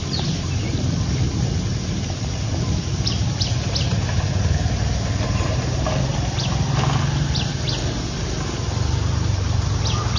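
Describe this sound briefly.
Rural outdoor ambience: a low wind rumble on the microphone, with scattered short high bird chirps and a faint steady high tone.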